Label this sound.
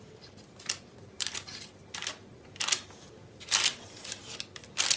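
baking paper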